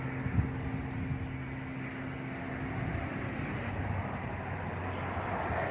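Steady hum of a passing motor vehicle's engine over a rushing street background. The hum fades out about halfway through, and there is one short click near the start.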